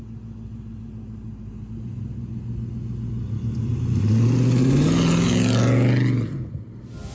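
A 5.3-litre LM7 V8 (LS swap) in an off-road camper truck running as it drives up and passes close by. It grows steadily louder as it approaches, is loudest with tyre noise as it goes by, then cuts off abruptly.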